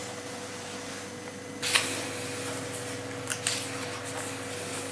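Paper pages of a book rustling as they are handled and turned, with a sudden rustle about two seconds in and two light clicks a little later, over a steady low electrical hum.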